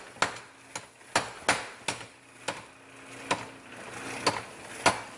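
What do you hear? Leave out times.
Mechanical power hammer forging red-hot leaf-spring steel under a hand-held tool.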